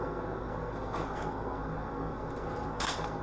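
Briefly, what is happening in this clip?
A few scattered knocks and clatters, some in quick pairs, as a new medicine cabinet and its mirrored door are handled and opened during unpacking, over a steady background hum.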